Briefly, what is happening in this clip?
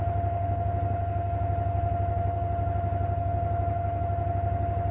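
Inboard diesel engine of a wooden abra water taxi running steadily under way: a constant low drone with a steady mid-pitched hum above it.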